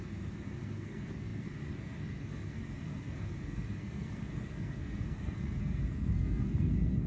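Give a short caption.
Boeing 757-300's engines and rolling rumble heard inside the cabin, a steady low rumble with a faint thin whine.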